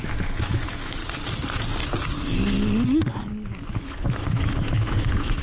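Mountain bike ridden along a gravel path: tyres rumbling over the gravel, with frequent knocks and rattles from the bumps and wind on the microphone.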